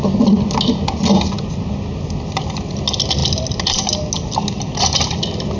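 Gigo plastic building pieces and battery box being handled and pressed together: a run of small plastic clicks and rattles, thickest in the second half.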